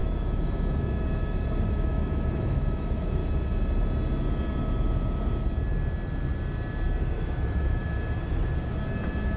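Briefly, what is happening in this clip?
Helicopter engine and rotor running in a steady loud rumble, heard inside the doors-off cabin.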